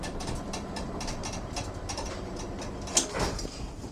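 A 1907 Otis winding-drum birdcage elevator car travelling, with a steady mechanical rumble and rapid regular clicking of about five or six clicks a second. A louder clunk comes about three seconds in.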